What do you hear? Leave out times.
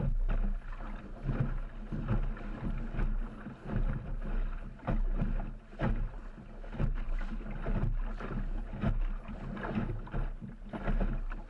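An Optimist dinghy's hull under sail, with water slapping and splashing against it and frequent short knocks through a low, muffled rumble of water and wind.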